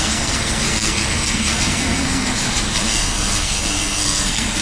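Quadcopter's electric motors and propellers humming steadily out of sight, the pitch wavering a little as the throttle changes.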